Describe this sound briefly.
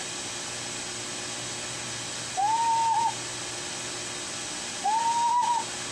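Eastern screech owl calling.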